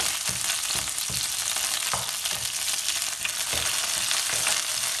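Curry leaves and slit green and red chillies sizzling and crackling in hot coconut oil in a non-stick kadai, while a wooden spatula stirs them, scraping and knocking against the pan every second or so.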